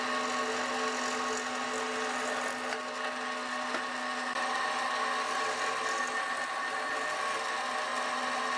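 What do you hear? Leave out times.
A few light knocks.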